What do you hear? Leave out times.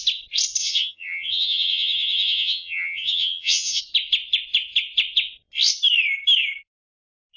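Olive-winged bulbul (kapas tembak) singing.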